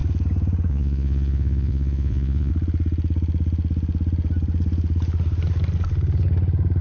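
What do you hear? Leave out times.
Enduro dirt bike engine running and revving up and down as it is ridden off-road.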